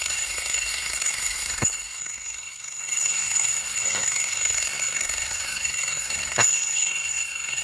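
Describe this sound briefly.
Antique brass carriage clock's alarm bell ringing: it starts suddenly and rings on steadily.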